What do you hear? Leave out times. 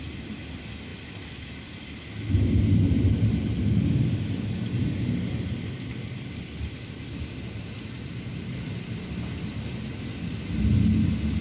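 Thunder over steady rain.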